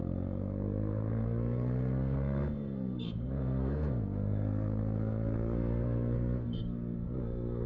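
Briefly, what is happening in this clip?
Yamaha R15M's 155 cc single-cylinder engine through an aftermarket Akrapovic exhaust, accelerating through the gears.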